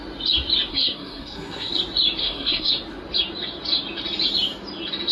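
Sparrows chirping, a steady stream of short, high chirps several times a second, played back from a video of sparrows.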